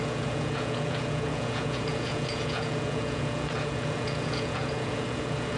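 Scattered light, irregular clicks of chopped nut pieces being dropped by hand onto batter in paper-lined metal molds on a baking tray, over a steady low hum.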